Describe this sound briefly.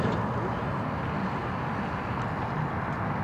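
Steady low rumble of distant road traffic, an even wash with no single vehicle standing out.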